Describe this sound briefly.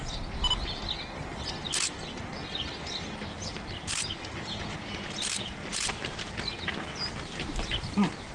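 Outdoor roadside ambience.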